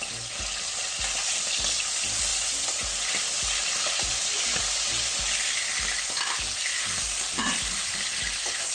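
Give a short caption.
Whole turmeric-coated fish frying in hot oil in an aluminium kadai, a steady sizzle, with a metal spatula moving in the pan.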